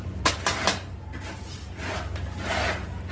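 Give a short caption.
Gloved hand rubbing and sweeping dry grout powder across glazed floor tiles around a drain grate, making irregular scraping swishes.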